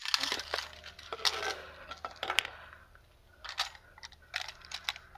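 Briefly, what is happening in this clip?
Bolt cutters and a combination padlock with a hardened steel shackle.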